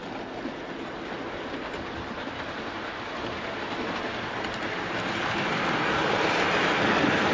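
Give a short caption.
Model railway trains running on the layout's track: wheels clicking over the rail joints with a steady running rumble.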